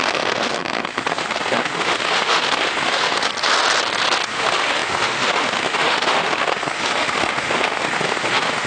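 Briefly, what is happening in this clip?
Wind buffeting the microphone on a motorboat running at speed, a dense steady rush with crackling gusts over the engine and the water under the hull.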